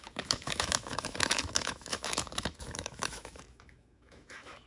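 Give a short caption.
Crinkly wrapper of a toy surprise package being torn open and handled. Dense crackling rustle for a little over half the time, a brief pause.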